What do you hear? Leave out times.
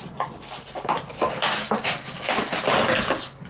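Plastic blister packaging being pulled open and handled.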